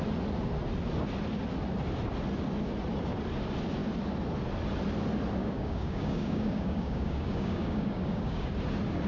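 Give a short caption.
Train running at the stop: a loud, steady rumble with a low hum, unbroken throughout.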